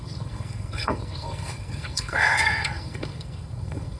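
Table sounds during a meal: a few scattered clicks of spoons and chopsticks against dishes and glass, with a sharper click about two seconds in followed by a brief half-second rustle, over a steady low hum.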